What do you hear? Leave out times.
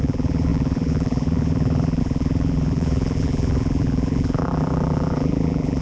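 Dirt bike engine running steadily under the rider on a trail ride, its note changing with the throttle, with a few short higher-revving stretches.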